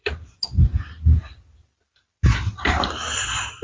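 Handling of a handheld multimeter and its test leads: a few soft knocks, then sharper knocks and a brief rustle of the cords, with the loudest sharp knock near the end.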